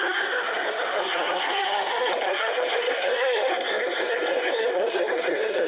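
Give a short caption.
Garden-scale model train running along its track: a steady mechanical whirring and rattling.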